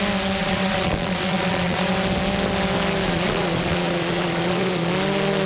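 Multirotor drone's propellers and motors humming steadily with a faint hiss, the pitch wavering slightly a little past the middle as the motors adjust speed.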